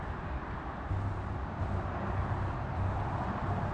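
Steady road traffic noise with a low rumble underneath, even throughout with no distinct events.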